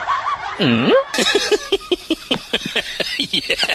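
A short vocal sound about a second in that swoops down and back up, then a person giggling in quick short bursts, about three or four a second.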